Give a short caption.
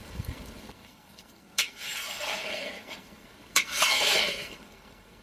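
Vegetables frying in a large metal kadai, stirred with a long metal spatula. A steady sizzle.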